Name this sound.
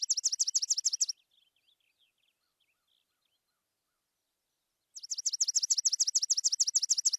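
bird trill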